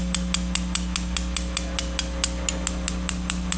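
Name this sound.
ticking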